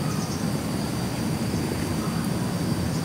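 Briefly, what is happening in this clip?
Outdoor ambience of insects: a steady high-pitched whine with faint scattered chirps over a low rumbling noise.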